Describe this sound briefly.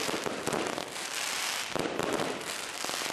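Three Rubro Secret Salute 54-shot salute cakes, chained by quick fuse, firing a rapid, unbroken barrage of shots and loud bangs that overlap one another.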